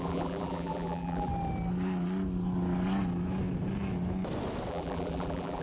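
Off-road race truck engine at high revs as the truck passes, its whine falling in pitch for about two seconds. The engine then holds a steady note, with rough rumbling and noise over it. The sound changes abruptly a little past four seconds in.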